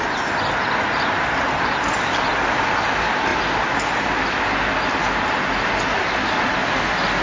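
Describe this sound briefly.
City street ambience: a steady hum of distant traffic with scattered light clicks and ticks.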